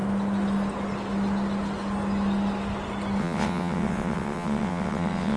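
Wind blowing in gusts through bare trees, with a steady low hum underneath. A single sharp click comes just past halfway.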